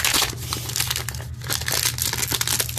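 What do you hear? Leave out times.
A Topps Heritage baseball card pack's wrapper being torn open and crinkled.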